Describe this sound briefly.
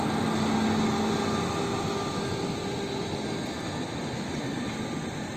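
WAP-5 electric locomotive hauling a rake of LHB coaches past on departure.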